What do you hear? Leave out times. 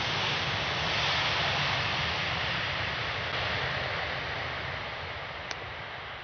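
Airbus A320-family jet landing: engine noise builds slowly on approach.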